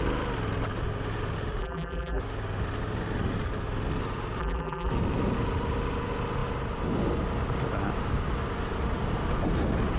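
Yamaha Ténéré 700's parallel-twin engine running steadily as the motorcycle rides along a gravel desert track.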